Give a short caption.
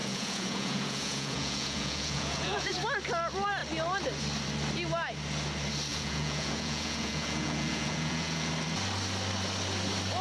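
Small boat's motor running steadily under wind and water noise.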